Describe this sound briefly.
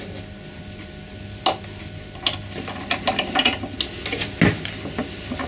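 Ratcheting torque wrench tightening a motorcycle's rear axle nut toward 100 Nm: scattered sharp metallic clicks.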